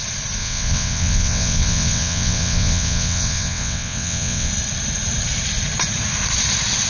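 Rib-eye steak sizzling steadily in a hot pan, held on its fat edge so the fat renders and caramelises, over a low steady rumble.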